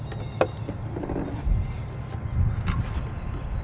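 Wind buffeting the microphone as a steady low rumble, with a few light clicks and knocks from handling things on the table, one about half a second in and another near the three-second mark.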